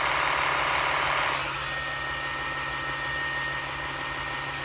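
Rotary electric toothbrush running with a loud buzz. About one and a half seconds in, the buzz gives way to the quieter hum and thin high whine of a Bestek M-Brush sonic toothbrush.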